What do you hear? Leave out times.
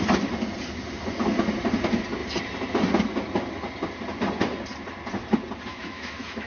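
A Merseyrail electric train passing.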